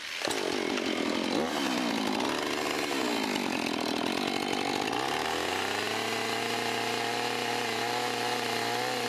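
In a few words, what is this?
chainsaw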